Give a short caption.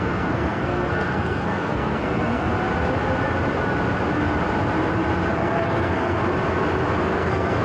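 Inside an MTR M-Train electric multiple unit.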